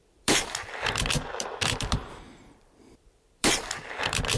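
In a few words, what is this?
rifle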